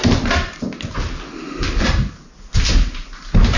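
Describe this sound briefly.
Irregular knocks, thuds and scuffs at uneven intervals.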